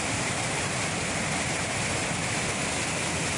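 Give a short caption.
Mountain creek rushing over boulders in whitewater cascades: a steady, unbroken rush of water.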